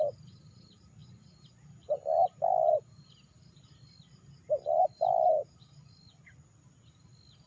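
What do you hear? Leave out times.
Spotted dove cooing.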